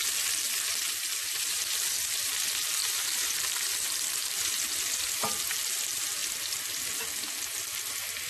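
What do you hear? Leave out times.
Chopped celery sizzling steadily as it stir-fries in oil in a nonstick pan, stirred with a wooden spatula.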